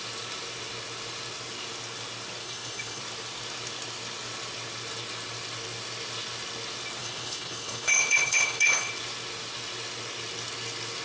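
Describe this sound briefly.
Chicken frying in oil and tomato in a metal pot: a steady sizzle.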